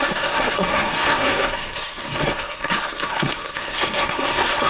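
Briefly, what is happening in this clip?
Emperor penguins splashing in and out of a hole in the sea ice, with water sloshing and many short splashes throughout.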